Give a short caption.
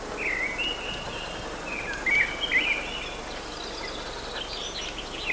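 Wild songbirds singing.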